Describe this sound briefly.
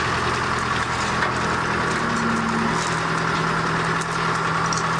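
Heavy equipment engine running steadily at an even pitch.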